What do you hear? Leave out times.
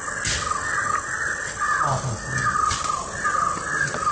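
Birds calling over and over in a quick, continuous run.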